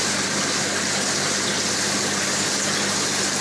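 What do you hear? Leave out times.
Steady rush of water flowing through an aquarium's plumbing, with a constant low hum underneath.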